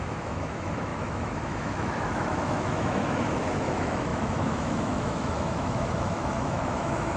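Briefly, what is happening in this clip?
Steady city road traffic.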